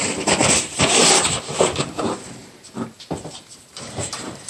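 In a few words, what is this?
handling noise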